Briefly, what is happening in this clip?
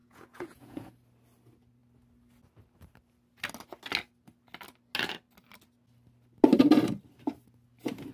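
Art supplies and their packaging being handled: irregular rustling, crinkling and light clatter.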